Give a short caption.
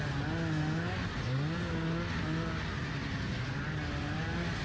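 1975 Arctic Cat Panther 440 snowmobile's two-stroke engine running under way through deep snow. Its pitch holds mostly steady with one brief dip.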